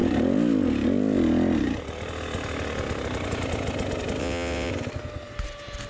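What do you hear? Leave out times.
Enduro motorcycle engine revving hard.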